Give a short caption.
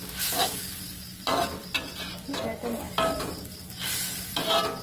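Metal spatula scraping and stirring sliced mushrooms in chili sauce around a wok, with the sizzle of the frying underneath. The scrapes come irregularly, a dozen or so, some with a short metallic ring from the wok.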